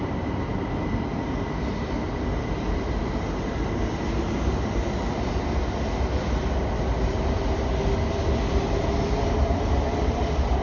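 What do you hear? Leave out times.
E2 series Shinkansen pulling out and accelerating: its electric traction drive whines in several steady tones.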